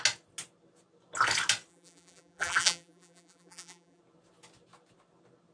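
Watercolour brush being worked in water and paint: five short, wet swishing sounds, the two loudest about one and two seconds in.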